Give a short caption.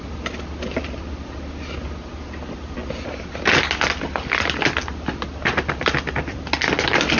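Plastic packaging crinkling and rustling in irregular bursts as groceries are unpacked and handled, with scattered light knocks and taps.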